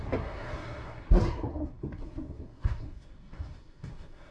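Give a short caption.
Irregular knocks, clunks and clatter from hands working inside a bathroom vanity cabinet.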